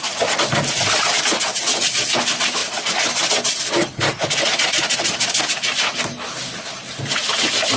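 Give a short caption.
A sponge rubbing leather dye onto a vegetable-tanned leather panel on a wooden workbench: stretches of soft scrubbing with short pauses between.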